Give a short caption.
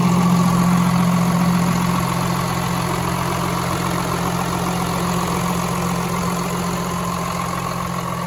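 2013 Hino 268's six-cylinder turbo diesel idling steadily, a low hum with a fainter higher whine above it, growing louder and softer by turns.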